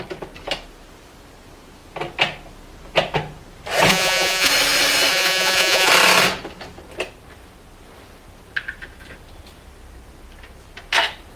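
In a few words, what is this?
cordless drill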